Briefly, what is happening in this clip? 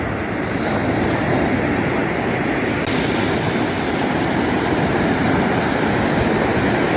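Ocean surf breaking and washing up a sandy beach, a steady rush of waves.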